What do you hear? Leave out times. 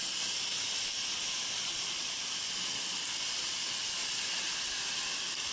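A steady hiss throughout.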